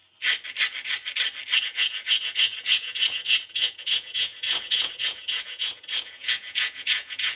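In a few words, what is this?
hand file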